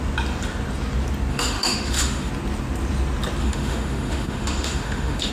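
Table eating sounds: scattered light clicks and clinks of chopsticks and utensils against porcelain bowls and plates, a few per second at most, over a low steady hum.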